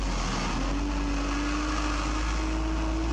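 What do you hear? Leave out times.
Isuzu ELF dump truck's diesel engine running under way, heard from inside the cab with a heavy low rumble.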